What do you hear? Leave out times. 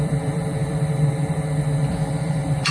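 Exhaust blower motor running with a steady hum while air is drawn through the ducting. A few short sharp clicks break in.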